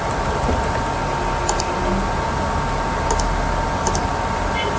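Computer mouse clicking a few times, the clicks coming in quick pairs, over a steady faint background hiss and hum.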